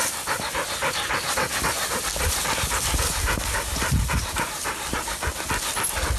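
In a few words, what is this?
dog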